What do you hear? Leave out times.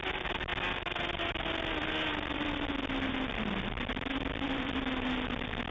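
Sportbike engine at speed on a racetrack, its pitch swelling and sagging with throttle and gear changes.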